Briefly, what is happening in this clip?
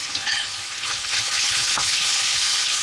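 Minced meat frying in a pan: a steady sizzle with occasional scrapes and taps of the stirring spoon.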